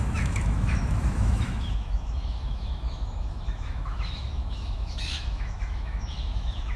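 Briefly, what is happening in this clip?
Outdoor ambience: a steady low wind rumble on the microphone, with birds calling and chirping throughout.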